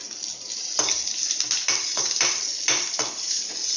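Curry leaves and chopped green chillies sizzling in hot oil with mustard seeds in a metal kadhai, a steady high hiss. From about a second in, a spoon stirring them knocks and scrapes against the pan, two or three times a second.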